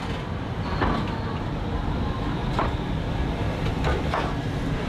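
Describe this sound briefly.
A tram's wheels rolling over a portable crossover bolted on top of the tram tracks, clacking and knocking repeatedly over the joints of the temporary rail plates under a steady low rumble.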